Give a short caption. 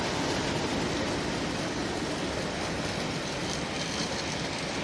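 Class 37 diesel locomotive 37706, with its English Electric V12 engine, approaching and passing close by at speed.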